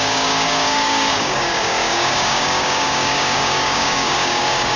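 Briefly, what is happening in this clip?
First-generation Chevrolet S-10 pickup doing a burnout.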